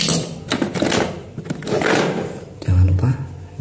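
Tools and hard objects clattering against each other and the plastic toolbox as someone rummages through it, a series of sharp clacks, the loudest about two seconds in.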